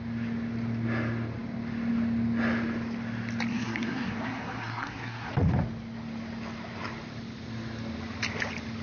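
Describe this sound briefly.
A canoe on moving floodwater: a handful of sharp wooden knocks against the canoe's hull.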